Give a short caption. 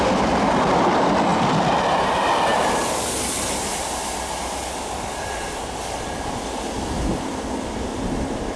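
Class 67 diesel locomotives passing close at speed, top and tail on a test train.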